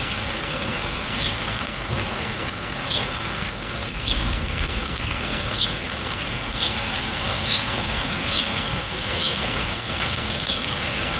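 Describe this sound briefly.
Chicken pieces sizzling over charcoal on a kettle grill, a steady high hiss.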